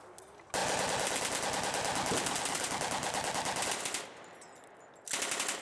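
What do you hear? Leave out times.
Full-automatic machine guns firing burst after burst of rapid shots, some short and some long, each trailing off in echo.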